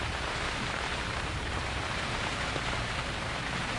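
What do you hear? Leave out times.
Surface noise of an old Vitaphone disc recording between spliced songs: a steady hiss and crackle over a low hum.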